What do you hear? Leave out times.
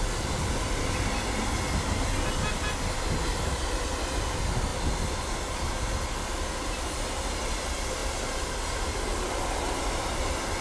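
Long empty coal train of hopper wagons rolling past at steady speed: wheels rumbling and clattering over the rails, with a steady ringing tone above the rumble.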